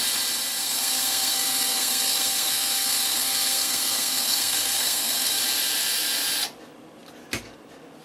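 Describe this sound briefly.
Handheld high-speed rotary tool drilling into a concrete statue's leg with a 1/8-inch concrete drill bit: a steady high-pitched whine.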